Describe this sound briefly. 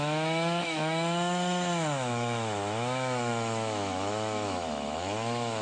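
Two-stroke chainsaw running at high revs while cutting through a log. Its engine pitch sags under load and picks back up again and again.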